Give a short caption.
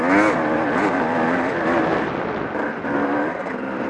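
Dirt bike engine heard from the rider's helmet camera, its revs rising and falling over and over as it is ridden across rough ground.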